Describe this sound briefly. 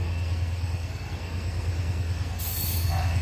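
HŽ 2044-series (EMD GT22HW-2) diesel-electric locomotive hauling a passenger train into the station: a steady low rumble under growing rolling noise, with thin high wheel squeal.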